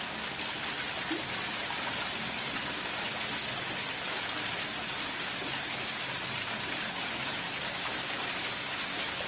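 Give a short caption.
Small waterfall pouring from an outlet into a pool, a steady, unbroken rush of falling water.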